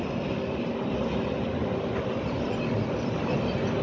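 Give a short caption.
A Rhaetian Railway Ge 4/4 II electric locomotive and its Glacier Express panorama coaches roll slowly past, with a steady rumble of wheels on rail.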